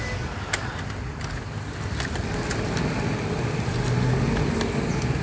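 Road traffic: a vehicle's low engine rumble slowly growing louder, with a few faint clicks and rustles as a dog noses through a plastic garbage bag.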